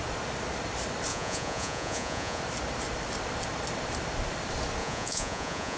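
Hand sewing on a wool suit sleeve: faint, even ticks, about three to four a second, as the needle pricks through the cloth, then a sharper cluster of clicks near the end, over a steady background hiss.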